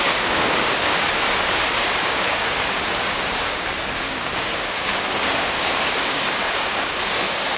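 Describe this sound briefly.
Waves and rushing surf with wind buffeting the microphone.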